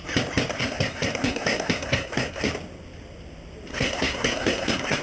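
Airsoft electric gun, an Umarex UMP .45, firing full-auto in two long bursts with a pause of about a second between, a rapid even clatter of the gearbox cycling. Right afterwards the shooter says there is no magazine in it, so it is cycling empty.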